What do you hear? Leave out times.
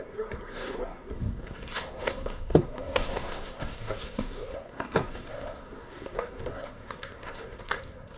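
Plastic wrapping torn and crinkled off a Panini Limited football card box as it is opened, with handling clicks and rustles.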